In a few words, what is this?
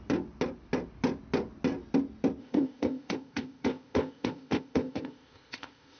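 hammer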